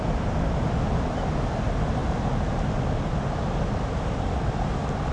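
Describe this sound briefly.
Low, steady rumble of the Great Lakes freighter Arthur M. Anderson's engine and propeller wash as the ship passes close and heads out of the canal.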